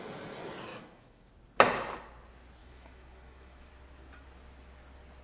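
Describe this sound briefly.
Hand-held butane blowtorch lit with a click, its flame hissing steadily while the pulled sugar is handled, with scattered sharp taps.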